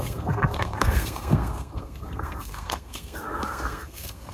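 Scattered short animal calls and noises from African wild dogs facing off with a spotted hyena at a kill, with one longer call near the end.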